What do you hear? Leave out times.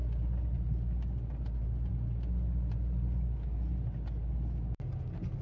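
Off-road 4x4's engine running steadily under load while driving up a snowy forest track, heard from inside the cab, with scattered clicks and knocks.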